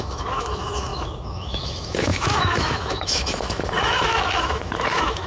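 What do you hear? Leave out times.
RC rock crawler clambering over rock: its tyres, wheels and chassis knocking, tapping and scraping on the stone.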